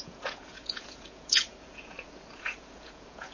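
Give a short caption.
Close-miked mouth sounds of a person eating Buldak spicy stir-fried instant noodles: chewing with scattered wet clicks and smacks.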